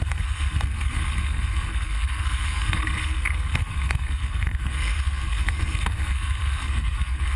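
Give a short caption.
Ford Explorer prerunner at speed over a desert dirt road, heard from inside the cab: steady engine drone over a deep, unbroken rumble and a dense hiss of tyre and road noise.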